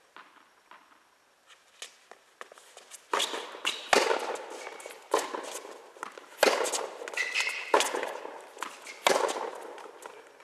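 Tennis rally on an indoor court: sharp pops of tennis balls struck by rackets and bouncing on the court, about one every second or so, each echoing in the hall.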